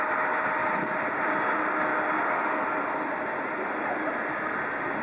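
Jet airliner's engines running at taxi power: a steady rushing hum with a faint, steady whine, easing slightly as it goes.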